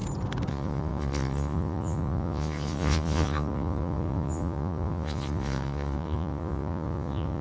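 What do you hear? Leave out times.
A European robin bathing in a shallow bird bath, flicking its wings in the water in about five short bursts of splashing.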